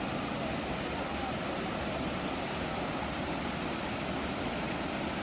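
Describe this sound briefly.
Steady rush of water from a small waterfall and cascade pouring into a stream pool.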